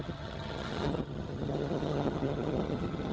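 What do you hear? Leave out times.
Paramotor engine and propeller droning overhead under heavy wind buffeting on the microphone.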